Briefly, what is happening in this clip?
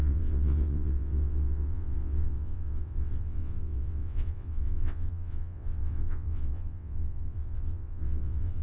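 A 2004 Cannondale F400 mountain bike rolling over a gravel path: a steady low tyre rumble with scattered small clicks and ticks throughout.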